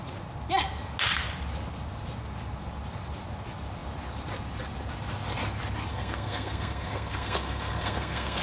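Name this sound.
human voice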